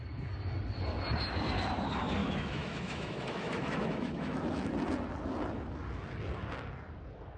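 Lockheed Martin F-35 fighter jet flying past. Its engine noise swells to a loud, dense rumble and then fades away, with a high whine that drops in pitch as it goes by.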